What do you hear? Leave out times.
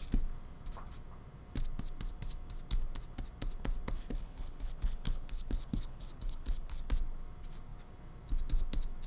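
Paintbrush laying acrylic paint onto paper in many quick, short strokes: a dense run of soft scratchy brushing with a few brief pauses.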